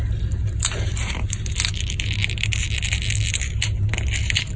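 Cured resin being peeled away from its mold: a faint peeling rasp broken by scattered small crackles and clicks.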